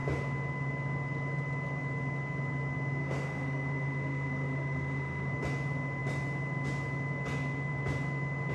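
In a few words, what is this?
wire feeder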